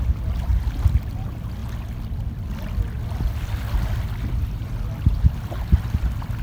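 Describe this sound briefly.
Wind buffeting the microphone in uneven gusts, over small waves lapping at a lake shore.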